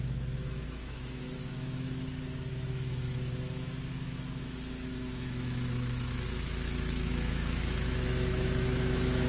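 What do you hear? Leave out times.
Toro GrandStand stand-on mower running steadily while mowing.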